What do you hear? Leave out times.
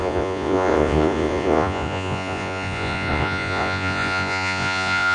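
Vehicle noise, an uneven low rumble.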